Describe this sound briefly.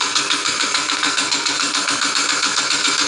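SEL Junior 1530 toy steam engine running slowly.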